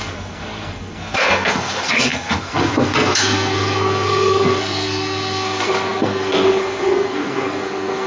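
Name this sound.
elevator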